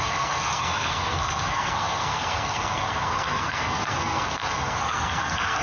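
Small fountain jet splashing and trickling steadily, with scattered sharp drip splashes, more of them in the second half.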